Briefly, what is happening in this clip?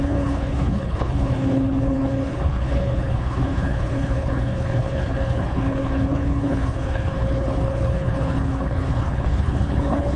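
Kobelco crawler excavator's diesel engine working under load as it digs soil and loads a dump truck, a steady low rumble.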